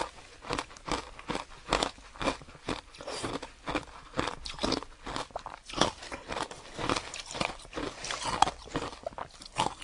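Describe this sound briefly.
Frozen ice being bitten and chewed close to the mouth, a dense run of crisp crunches.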